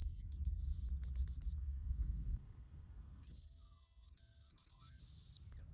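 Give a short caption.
Hazel grouse decoy whistle blown to imitate a hazel grouse's call.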